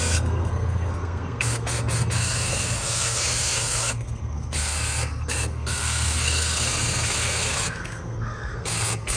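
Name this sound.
hose spray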